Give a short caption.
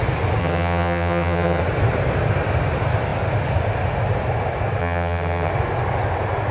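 Boeing 747's four jet engines at takeoff power, heard from behind as the jet rolls away down the runway; the loud engine noise fades steadily as it draws off.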